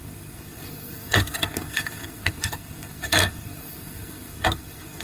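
About eight light, sharp clicks and taps at uneven intervals, the loudest about a second in and again about three seconds in, over a faint low hum.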